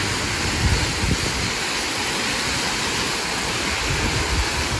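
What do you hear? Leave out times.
Steady rushing splash of many fountain jets falling back into a shallow pool, with gusts of wind rumbling on the microphone now and then.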